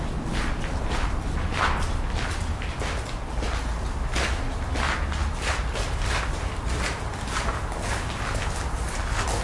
Legiendamm, Berlin, Deutschland - engelbeckenwalk
a walk from Dragon Fountain to Indian Fountain in the direction of the Angel Pool and pass under the Waldemar Road
21 November 2020